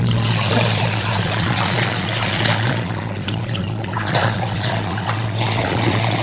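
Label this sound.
sea water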